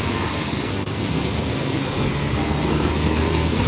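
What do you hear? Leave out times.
A Hino concrete mixer truck's diesel engine runs with a steady low hum as the truck drives slowly along a wet road, under a constant hiss.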